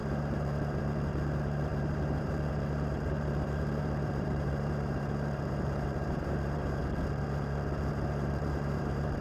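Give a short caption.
Suzuki DL650 V-Strom's V-twin engine running at a steady cruising speed under way, with a constant low engine note over wind and road noise.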